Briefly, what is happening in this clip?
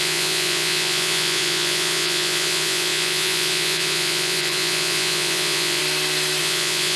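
Random orbital sander starting up and running steadily while sanding the wood of a box.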